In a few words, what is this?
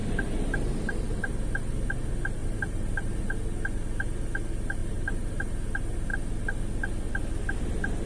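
hazard lights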